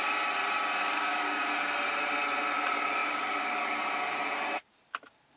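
Engine sound from a vehicle video played through the car's audio system, running steadily and then cutting off abruptly about four and a half seconds in when playback stops. Two sharp clicks follow half a second later.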